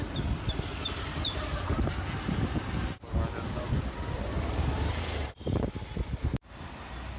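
Motor scooter engine running on a footbridge amid voices, with wind rumbling on the microphone. The sound cuts out abruptly a few times.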